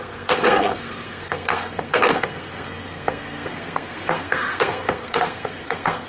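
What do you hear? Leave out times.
Kitchen knife chopping raw beef liver into cubes on a wooden cutting board: irregular knocks of the blade on the wood.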